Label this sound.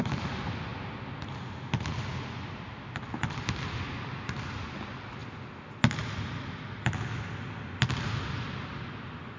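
basketball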